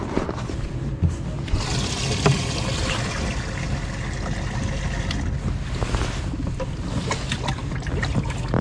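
Water splashing and trickling in a bass boat's livewell as fish are reached for by hand, with rustling and knocks of gear being handled. A steady low hum runs underneath.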